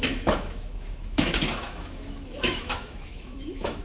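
Metal clanks and clinks from a gym weight machine being handled: a few separate knocks, the loudest about one and a half seconds in.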